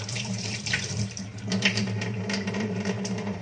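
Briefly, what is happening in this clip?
Kitchen tap running into the sink as hands are washed under the stream.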